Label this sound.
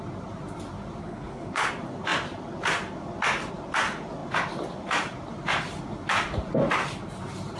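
knock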